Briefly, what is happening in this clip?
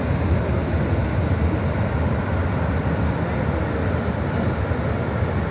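Brahmaputra floodwater rushing through a breached embankment: a steady, loud, low rush of turbulent water.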